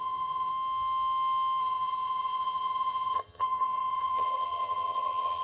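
NOAA weather radio sounding the steady 1050 Hz warning alarm tone, the signal that a warning is being broadcast. The tone cuts out briefly about three seconds in, then resumes.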